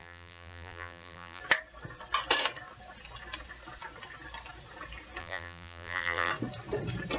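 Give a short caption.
Clinks and taps of kitchen utensils and a jar being handled at the counter.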